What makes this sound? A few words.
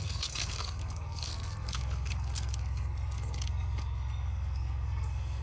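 trimmer line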